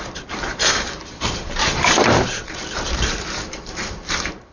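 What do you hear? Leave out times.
Foil trading-card packs rustling and a cardboard hobby box being handled as the packs are lifted out, in short irregular rustles and soft knocks.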